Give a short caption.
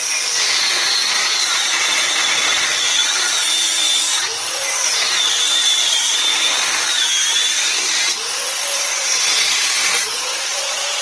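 Electric angle grinder cutting metal. Its high whine drops in pitch each time the disc is pressed into the cut and rises again when eased off, several times over.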